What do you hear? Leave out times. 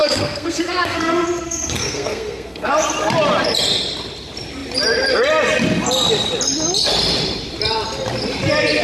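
A basketball bouncing on a gym's hardwood floor among players' and spectators' voices in a large echoing hall.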